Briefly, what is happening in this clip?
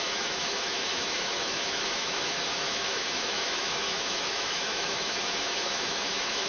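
Steady, even hiss with nothing else in it.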